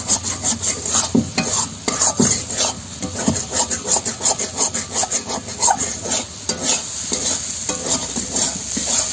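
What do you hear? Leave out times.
Onion, ginger-garlic and spice masala sizzling in oil in a black kadai while a spatula stirs and scrapes it against the pan.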